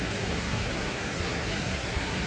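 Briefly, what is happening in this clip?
Waterfall's steady rush of falling water.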